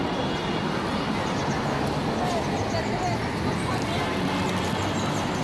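Busy city street ambience: a steady wash of road traffic with passers-by talking.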